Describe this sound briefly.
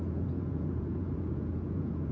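Steady in-flight cabin noise of a Boeing 737-900ER heard from the main cabin: an even drone of the CFM56-7B turbofan engines and airflow, with a strong low hum underneath.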